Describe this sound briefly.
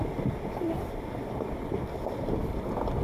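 Suzuki Jimny crawling slowly over a rocky riverbed and through shallow water. There is a low, steady rumble of engine and tyres, with scattered knocks and thumps as it rolls over stones.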